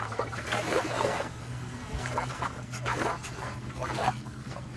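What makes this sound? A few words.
waves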